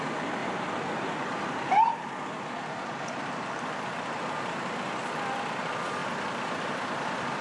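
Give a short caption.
Fire trucks' engines running steadily amid street traffic.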